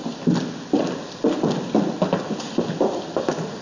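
Footsteps of people walking across a stage floor, a run of sharp knocks about two a second.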